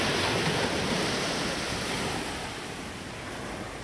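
Sea surf washing up on a sandy beach, a steady rush of breaking waves that is louder for the first second and a half and then eases off.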